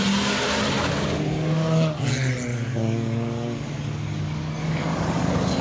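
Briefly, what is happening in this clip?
Car engine accelerating hard.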